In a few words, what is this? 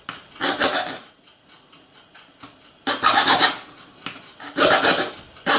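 hobby knife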